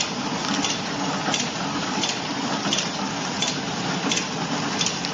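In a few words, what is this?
packaging machine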